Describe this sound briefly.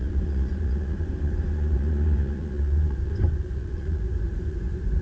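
Car cabin noise while driving through town.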